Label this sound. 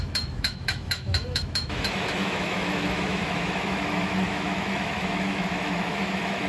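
welding arc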